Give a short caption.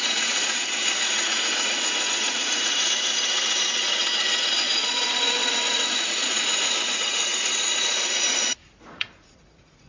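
Small bandsaw running and cutting through a thin wooden board.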